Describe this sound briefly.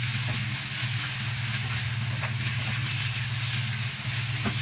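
Pork belly and onion slices sizzling in a nonstick wok with oyster sauce while a spatula stirs them, with light scrapes and taps of the spatula.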